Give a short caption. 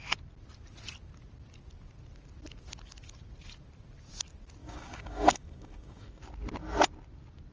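Hands kneading, stretching and pressing glossy slime. It gives irregular sharp clicks and pops, some in quick clusters, with quiet gaps between.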